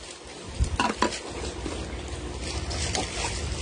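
Handling noise from a plastic insulated cup: a couple of light knocks about a second in, then soft rustling and scraping.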